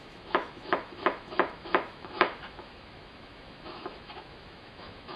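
Kitchen knife chopping onion on a plastic cutting board: a knock at the start, then six sharp knocks about three a second, then fainter, lighter taps from about three and a half seconds in.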